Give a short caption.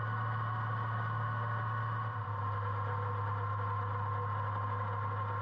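Tractor engine running steadily under load while driving an Oliver 356 sickle-bar mower cutting grass, with the mower's knife worked by a newly made wooden pitman arm.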